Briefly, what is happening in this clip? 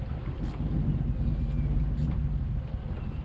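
Fishing boat's engine running steadily at low speed, a constant low hum, with wind buffeting the microphone.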